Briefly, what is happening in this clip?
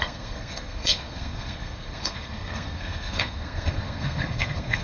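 Mostly quiet handling of a Kinder Shuttle pulk sled's plastic pull arm and nylon straps: faint, scattered clicks and taps.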